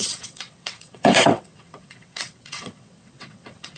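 A few small metallic clicks from a hand tool being worked on the top of the engine cylinder, with one sharper clack about one and a half seconds in. Otherwise near silence.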